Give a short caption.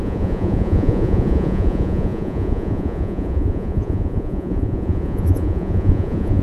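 Wind rushing over the microphone of a camera on a tandem paraglider in flight.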